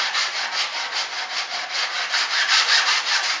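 Hand sanding on wood: sandpaper rubbed quickly back and forth in short, even strokes, about five a second. It is the shaping of a hard square hardwood dowel used as a model stabilizer's trailing edge.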